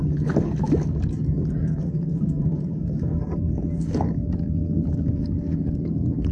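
Steady low hum over water and wind noise, with a few soft clicks and knocks from the fishing rod and line as a hooked fish is handled on the kayak.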